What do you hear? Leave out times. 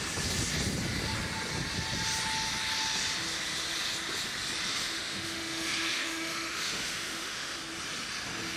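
Small steam locomotive letting off steam: a loud steady hiss with a held note sounding over it at times.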